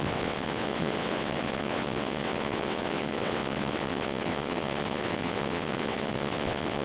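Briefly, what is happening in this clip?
Floodwater rushing through a culvert pipe, a steady loud rush heard from inside the pipe, as the water drains through the culvert where a beaver dam has blocked it.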